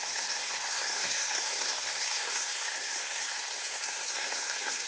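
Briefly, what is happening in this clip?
Chicken legs deep-frying in hot oil in a small pan.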